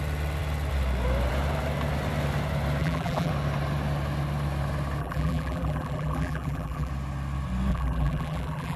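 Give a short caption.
Heavy earthmoving machine's diesel engine running steadily at low revs.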